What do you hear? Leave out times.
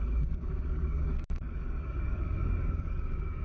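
Motorcycle engine running steadily on a ride, with a heavy low rumble.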